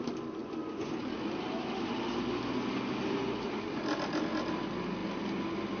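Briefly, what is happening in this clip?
Scania N230UD double-decker bus heard from inside the passenger saloon while under way: the engine runs over road rumble, with a whine that glides up and down several times as the bus speeds up and slows. Three sharp knocks or rattles cut through it.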